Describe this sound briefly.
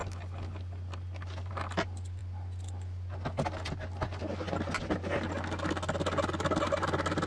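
Small machine screws being driven by hand with a screwdriver into a hard plastic RC truck body.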